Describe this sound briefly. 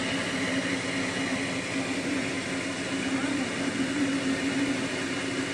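DongYa Agro combined rice mill (huller and polisher in one) running steadily while milling, a constant hum with a whirring rush as white rice streams out of its chute.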